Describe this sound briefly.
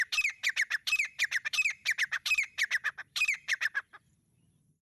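Grey francolins calling.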